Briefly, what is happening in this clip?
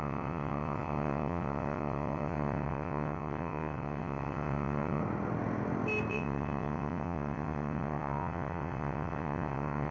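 Single-cylinder Bajaj Avenger motorcycle riding at about 55–60 km/h: steady engine running under a rush of wind and road noise, with traffic around.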